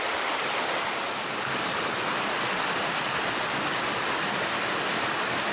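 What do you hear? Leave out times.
Mountain stream running over stones, a steady rush of water.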